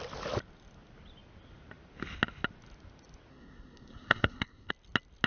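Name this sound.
water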